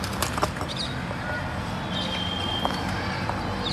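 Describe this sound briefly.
Outdoor background: a steady low rumble.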